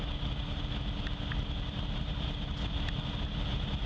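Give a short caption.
Diesel-electric freight locomotive idling steadily while stopped.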